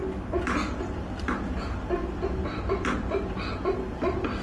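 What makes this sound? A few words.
child voice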